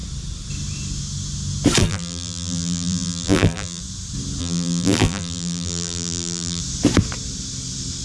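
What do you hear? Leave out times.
Arrows shot from a recurve bow thwacking one after another into a 3D boar target, about fourteen sharp hits.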